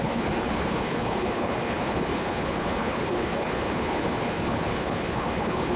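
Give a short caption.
Steady running noise of banknote production machinery: a continuous even whir with faint steady tones.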